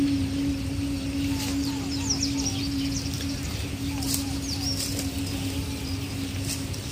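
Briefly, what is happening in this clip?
Outdoor ambience of many small birds chirping, over a steady low hum.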